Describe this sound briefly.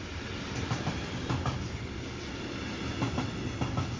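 A long train rolling past at steady speed: a continuous rumble.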